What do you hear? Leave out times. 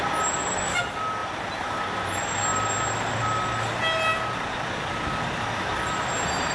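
Fire truck engine running with street noise.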